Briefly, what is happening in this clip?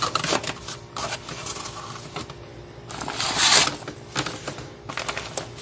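Plastic parts of a vintage GE bonnet hair dryer clicking and knocking as it is handled and packed into its hard case.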